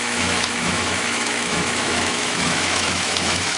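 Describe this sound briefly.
Model electric trains running on tubular three-rail track: a steady rumbling clatter of metal wheels on the rails with a low hum from the motors.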